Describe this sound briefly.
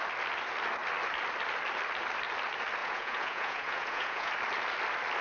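Audience applauding, a loud, even, sustained clapping with no break.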